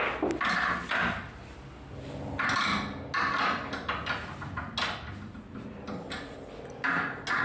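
Irregular clatter and scraping of hard objects being handled, in about six short separate bursts.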